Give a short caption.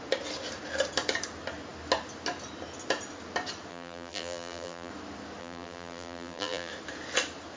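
A metal spoon scraping thick ground moong dal batter out of a metal grinder jar into a glass bowl.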